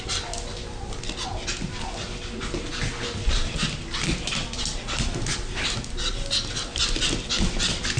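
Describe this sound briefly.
Japanese Chin puppy panting quickly, with the light, rapid clicks of its claws on a hard vinyl floor.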